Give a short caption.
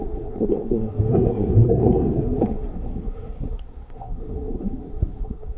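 Underwater water noise picked up through a waterproof camera housing: a muffled, continuous low rumble.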